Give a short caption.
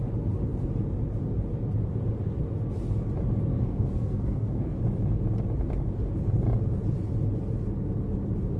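Steady low rumble of a car driving, its engine and tyre noise heard from inside the cabin, with a few faint clicks.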